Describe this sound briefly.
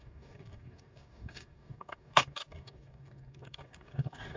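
Metal hand tools clicking, clinking and scraping against a power bar's aluminium and steel case as its press-fitted front plate is pried loose, in quick irregular clicks with a few sharper clacks.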